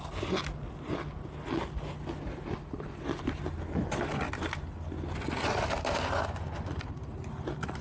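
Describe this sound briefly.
Soft crackly crunching of colored shaved ice as it is bitten and chewed and handfuls are pulled from the tray, in irregular bursts.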